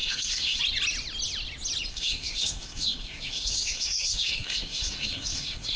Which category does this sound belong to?
Sound effects > Animals